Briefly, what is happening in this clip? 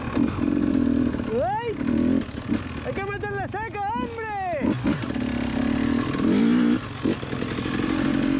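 Dirt bike engine heard from on board, revving up and down as it is ridden.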